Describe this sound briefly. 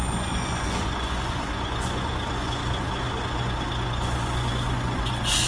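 A toy ambulance siren wails briefly.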